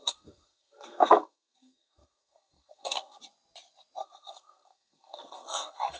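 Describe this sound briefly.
Hands unpacking a label printer's accessories: irregular clicks, taps and rustles of cardboard and plastic packaging.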